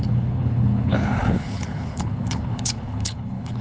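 A motor vehicle's engine running nearby as a steady low rumble, growing quieter about one and a half seconds in, with a few light clicks near the end.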